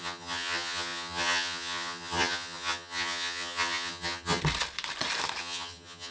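Small paper envelopes rustling and crinkling as hands rummage through a bowl of them, a continuous crisp rustle with many small clicks.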